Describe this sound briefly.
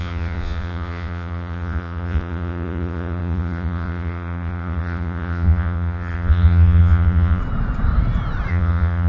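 Small electric motor and propeller of an E-Flite UMX Turbo Timber Evolution RC plane whining in flight, its pitch sliding up and down as it passes and the throttle changes.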